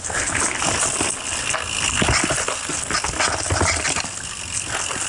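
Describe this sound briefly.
Polygon full-suspension mountain bike rolling over a leaf-covered dirt trail: knobby Maxxis Minion DHF tyres crackle and rustle through dry fallen leaves, with the frame and drivetrain rattling over bumps in many small knocks.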